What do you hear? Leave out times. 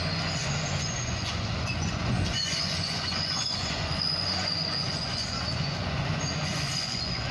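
Crawler bulldozer at work: its diesel engine runs steadily under a continuous high-pitched squeal from the steel tracks.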